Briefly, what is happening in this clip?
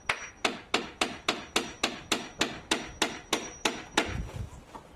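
Hammer driving nails into pallet wood.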